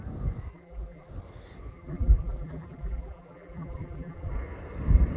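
Insects trilling steadily in the grass, a continuous high pulsing chirr, over an uneven low rumble that swells a couple of times.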